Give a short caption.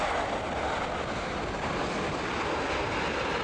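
Airbus A320-214's CFM56 jet engines in reverse thrust just after touchdown.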